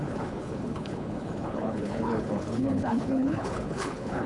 collection of money
guy collecting money for starving circus animals.
recorded nov 17th, 2008.